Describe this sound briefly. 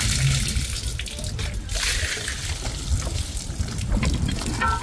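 Water pouring out from underneath a fire engine and splashing onto the road, the sign that the tank is full and overflowing.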